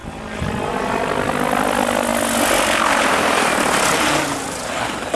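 Diabolo electric RC helicopter, its main rotor governed at about 1800 rpm by an HK 4525 520 brushless motor, passing close: the rotor whoosh and motor whine swell, are loudest two and a half to three and a half seconds in, then fade. A single sharp tick comes about five seconds in.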